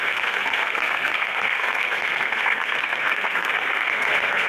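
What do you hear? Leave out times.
An audience applauding.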